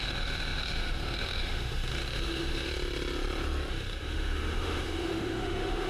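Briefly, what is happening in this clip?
Honda XR400R dirt bike's four-stroke single-cylinder engine running and revving on a trail ride, heard from on the bike.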